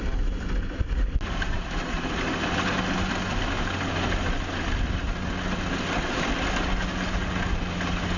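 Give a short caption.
Kubota DC-70 rice combine harvester running while it cuts and threshes standing rice: a steady low engine drone with a dense mechanical clatter over it.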